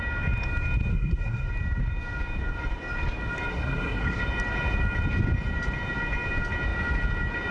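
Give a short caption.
Freight train cars rolling through a grade crossing, wheels rumbling and clacking, while the crossing bell rings steadily.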